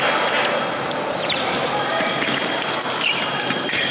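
Fencers' feet thudding and stamping on the piste as they move through a foil bout, with several short knocks, over the chatter of a busy sports hall.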